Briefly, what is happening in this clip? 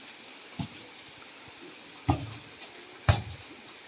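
Heavy rain hissing steadily on a wet concrete court, broken by about five sharp slaps of a volleyball being struck by hands during a rally.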